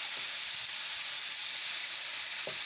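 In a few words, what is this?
frying food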